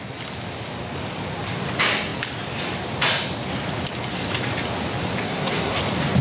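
Rustling, scraping handling noise on a microphone, a steady hiss that grows slowly louder, with two brief louder scrapes in the first half and a low hum swelling near the end.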